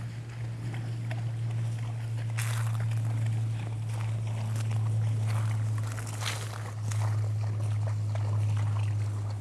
Cows walking eating in waterlogged field, Lübbenau, Germany - Cows walking and eating in a waterlogged field, a plane almost resonates.
A herd of light brown cows in a wet waterlogged field, squelching as they walked and ate. Two walkers were filming, murmuring occasionally. It is windy in the trees behinf me. A very small plane drones above, almost resonating in the landscape.
Brandenburg, Deutschland